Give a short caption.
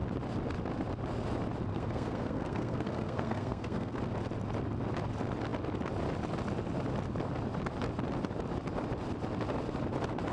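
Harley-Davidson V-twin motorcycle engine running at a steady cruise, a low even drone, with heavy wind rushing over the microphone.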